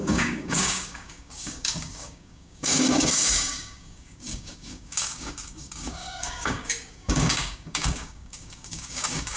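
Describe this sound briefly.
Irregular knocks, taps and clatter as oranges and kitchen things are handled at a sink.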